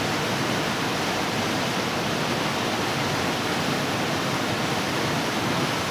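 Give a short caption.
Small waterfall rushing steadily into a river pool.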